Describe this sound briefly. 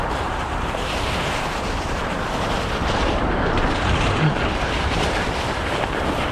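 Mountain bike ridden fast down a leaf-covered dirt trail: tyres rolling over leaves and earth, with scattered knocks and rattles from the bike over bumps. Steady wind rumble on the action camera's microphone.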